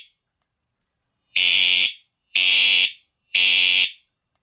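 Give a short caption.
Siemens UMMT-MCS multi-tone fire alarm horn sounding the Code 3 temporal pattern, the standard fire evacuation signal.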